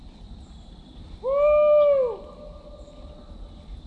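A hound gives one long bawl of about a second, rising quickly in pitch, holding, then sliding down at the end and trailing off faintly.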